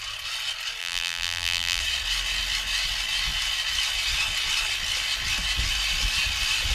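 Hand-cranked USB charger being turned steadily by its handle, its small gearing and generator making a continuous mechanical whir and rattle as it drives a small USB fan. The noise cuts off suddenly at the end when the cranking stops.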